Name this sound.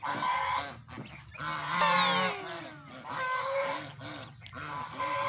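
goose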